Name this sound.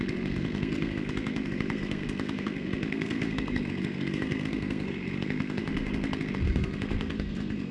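chainsaw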